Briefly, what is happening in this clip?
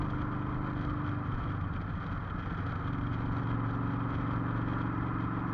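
Cruiser motorcycle engine running steadily under way, with continuous road and wind noise.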